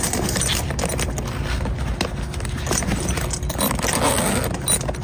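A Veto Pro Pac Tech Pac backpack tool bag being handled: irregular small clicks, scrapes and rustling as its back section is fiddled with to get it open.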